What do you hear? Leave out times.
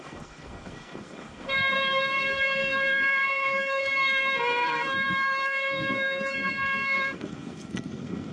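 Mountain-bike disc brakes squealing under braking on a snowy descent.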